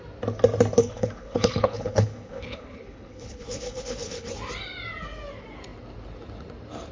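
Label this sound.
hand tools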